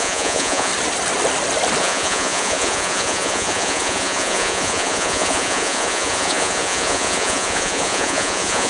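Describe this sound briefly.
Spring-fed brook babbling steadily: an even, continuous rush and gurgle of running water, with a few brief sharper splashes.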